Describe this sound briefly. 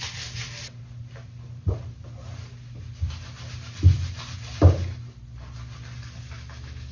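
Bare hands rubbing soapy lather into a wet Chihuahua's coat as it sits in a plastic wash tub.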